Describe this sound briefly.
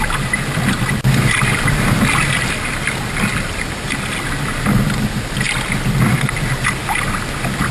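Kayak paddle strokes in calm creek water: the blades dipping and pulling in a loose, repeated rhythm, with small splashes and drips, faint throughout.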